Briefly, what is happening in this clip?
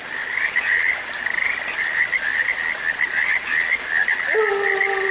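A chorus of frogs calling, a dense, unbroken run of rapid croaks.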